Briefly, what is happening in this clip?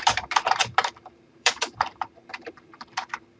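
Computer keyboard typing.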